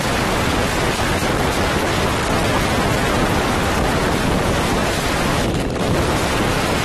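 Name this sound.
wind noise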